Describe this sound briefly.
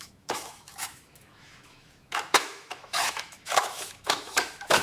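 Cardstock being handled and worked on a paper trimmer.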